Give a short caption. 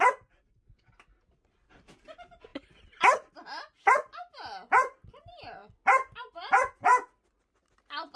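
A dog barking indoors.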